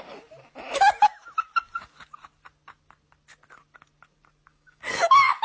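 A person laughing hard, trailing off into a run of short, fading 'ha' pulses, then laughing loudly again near the end.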